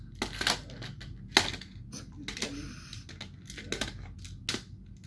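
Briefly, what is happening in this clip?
Small toy pieces clacking and knocking together as a toddler handles them.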